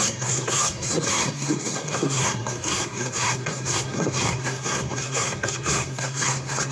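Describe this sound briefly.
Drawknife shaving a hickory axe handle: a long run of quick, short scraping strokes as curls of wood peel off.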